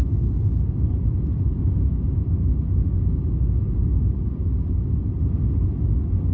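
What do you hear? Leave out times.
Steady low rumble of engine and airflow noise inside the cabin of an Airbus A220 descending on approach to land, with a faint steady whine above it.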